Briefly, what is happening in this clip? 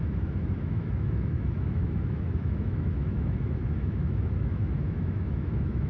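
Cabin noise of a Boeing 777-300ER in flight: a constant low rushing of airflow and engines, even throughout.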